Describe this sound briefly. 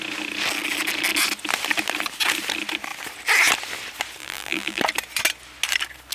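Clicks, knocks and scrapes of a small metal tin being handled and opened, with a tealight candle taken out, among the rustle of a poncho.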